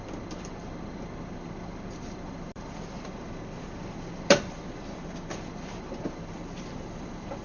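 Mercedes-Benz O405N city bus's diesel engine idling steadily at a standstill, heard from inside the bus. A few light clicks and one sharp knock about four and a half seconds in.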